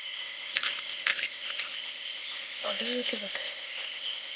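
Crickets chirping steadily at night, a high pulsing trill at about five pulses a second, with a few soft splashes of hands working in shallow muddy water. A brief voice comes in about three seconds in.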